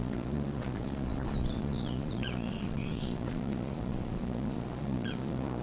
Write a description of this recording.
hummingbirds and bamboo windchimes flies and maybe a panting dog and more all serenade chinqi on this hot summer morn... zoomh4npro